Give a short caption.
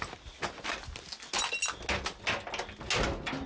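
Footsteps and handling noises on debris.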